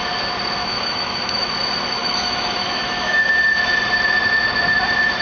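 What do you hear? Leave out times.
Mobile cranes' diesel engines running steadily.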